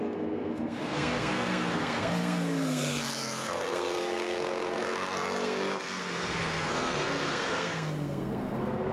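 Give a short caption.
Lola T70 Mk3B race cars with 5-litre Chevrolet V8s passing at speed one after another. Each engine note drops in pitch as the car goes by.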